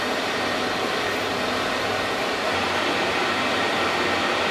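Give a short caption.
Gas torch flames for bending neon glass tubing, a steady rushing roar whose level steps up and down a few times.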